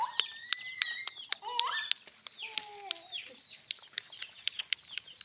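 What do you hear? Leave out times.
Chickens clucking and calling, with many short, high, falling peeps from chicks.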